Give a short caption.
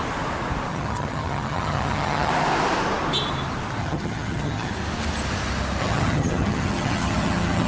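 Road traffic: cars driving past one after another.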